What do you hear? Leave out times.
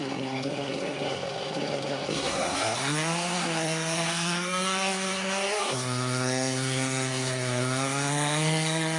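Two-stroke chainsaw cross-cutting through a standing round-timber post.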